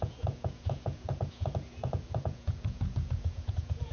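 HP Omen 15 laptop trackpad being clicked over and over, a quick run of quiet, short clicks, about five or six a second. The pad sits firmly in the chassis, so the clicks are clean, without rattle.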